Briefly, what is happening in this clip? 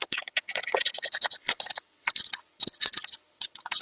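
Ratchet wrench clicking in short runs of rapid ticks, with brief pauses between runs, as bolts are snugged down.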